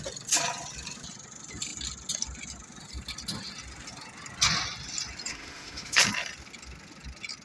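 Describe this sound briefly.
Crushed stone tipped and shovelled from a tractor trolley onto the road bed, each load landing as a short rattling crash, about ten of them at irregular intervals.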